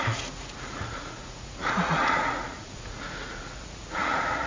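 A man breathing heavily and excitedly into the microphone: a few short voiced grunts at the start, then long, loud exhalations about two seconds in and again near the end.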